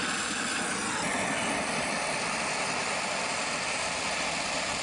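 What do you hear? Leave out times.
Brazing torch flame burning with a steady rushing hiss while a liquid line filter drier is brazed into the refrigerant line.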